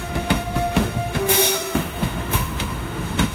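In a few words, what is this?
train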